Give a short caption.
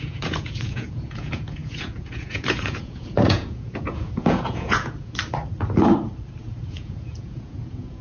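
Unboxing handling noise: paper and cardboard packaging rustling and crinkling, broken by scattered sharp clicks and knocks as pieces are picked up and set down.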